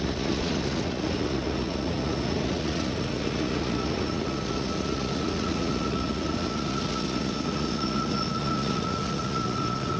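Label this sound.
freight train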